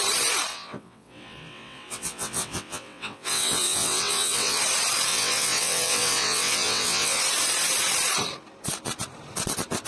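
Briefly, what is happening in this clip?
Angle grinder with an abrasive disc grinding the rusty steel head of a hammer held in a vise. It runs in several long stretches with brief breaks between, its motor whine wavering in pitch as the disc works the metal.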